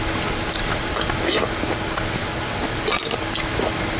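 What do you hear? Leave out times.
Close-up eating: wet chewing and mouth noises, with a few sharp clicks of wooden chopsticks against a stainless steel bowl and metal side dish.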